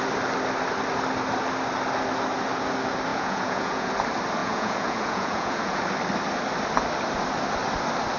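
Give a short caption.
Waterfall and the rocky stream below it: a steady, unbroken rush of falling and running water.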